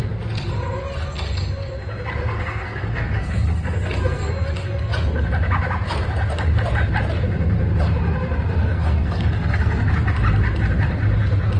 At the street during the Cluj City Festival Cilele 2014. A second recording of sound of the french performance group - scena urbana - point of view.
/276204512560657/?ref=22
international city scapes - field recordings and social ambiences